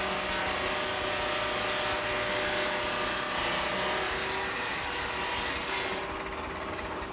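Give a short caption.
Electric swingblade sawmill's circular blade running and cutting through a gum log: a steady motor-and-blade whine over a rough sawing hiss.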